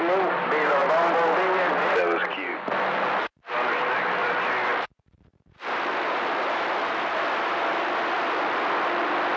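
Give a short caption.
CB radio receiver on channel 28 (27.285 MHz) picking up weak skip transmissions.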